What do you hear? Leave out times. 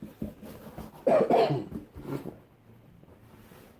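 A man coughing.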